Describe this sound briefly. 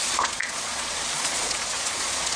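Hot oil sizzling steadily around a large sheet of dried scorched rice crust (nurungji) frying in a shallow layer of oil in a small frying pan, the rice puffing up at once in the high heat.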